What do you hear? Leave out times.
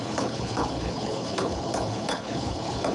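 Hand hammer forging a red-hot steel knife blank on a post anvil.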